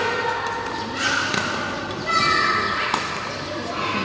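Badminton rackets striking a shuttlecock during a rally: a few sharp, separate hits, among the voices of players and onlookers calling out.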